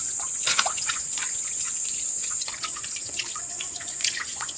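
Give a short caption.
Wet mud squelching and water trickling and dripping as hands dig field snails out of a drained pond bed, with a few sharp clicks. A steady high-pitched buzz sits behind it.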